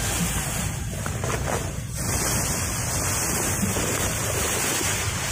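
Dry, freshly cut rice straw rustling as it is gathered and pressed into a pile by hand, over a steady high hiss.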